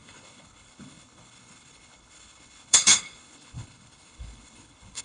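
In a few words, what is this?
spoon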